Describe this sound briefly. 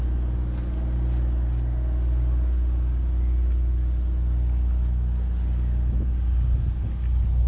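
A steady, loud low motor hum.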